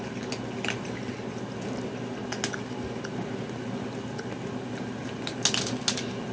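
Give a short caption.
Kittens chewing dry kibble from a bowl: scattered small crunching clicks throughout, over a steady low hum.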